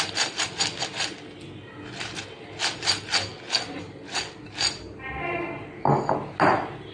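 Crisp fried sweet corn kernels rattling and clicking against the sides of a glass bowl as it is shaken, in quick clusters of sharp clicks, with a few louder rattles near the end.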